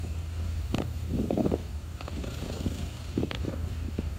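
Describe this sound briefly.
Long-haired cat purring steadily while being scratched under the chin.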